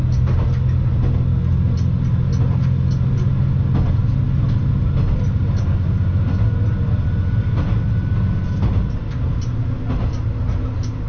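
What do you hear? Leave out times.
Inside a KiHa 120 diesel railcar on the move: steady diesel engine drone with frequent clicks and knocks from the wheels on the track.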